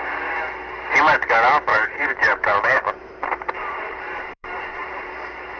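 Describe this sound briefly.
CB radio receiver's speaker playing distant skip stations: garbled, band-limited voices that break in and out through static, over a steady low tone.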